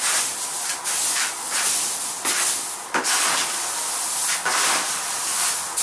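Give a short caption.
Dry whole malted grain and rice hulls in a plastic bucket rustling as a hand scoops them up and lets them pour back, in a run of short hissing rushes.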